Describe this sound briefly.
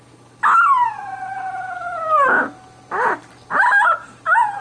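Two-week-old Boxer puppy howling.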